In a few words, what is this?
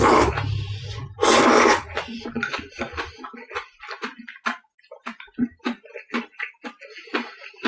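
noodle slurping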